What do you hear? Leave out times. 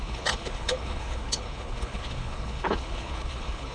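Scattered metallic clicks and taps of a combination wrench working the dust-shield bolts on a steering knuckle.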